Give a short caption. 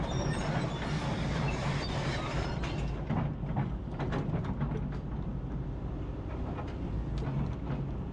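Kobelco hydraulic excavator's diesel engine running steadily, heard from the operator's cab, with frequent scrapes and knocks as the steel bucket works the stony sand.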